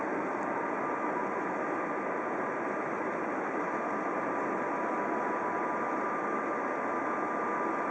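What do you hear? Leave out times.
DR Class 23.10 steam locomotive standing with steam hissing steadily, a continuous even hiss with a faint steady whine in it and no exhaust beats.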